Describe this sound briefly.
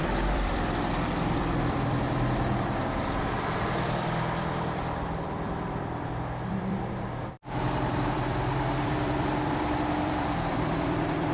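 Detroit Diesel 8V-92 two-stroke V8 of an M1070 HET 8x8 military truck running steadily as the truck creeps forward under power.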